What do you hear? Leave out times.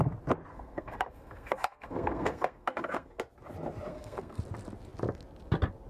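Hard plastic knocking and clattering as the Nilfisk Aero 26 shop vac's motor head is seated back onto its tub and handled.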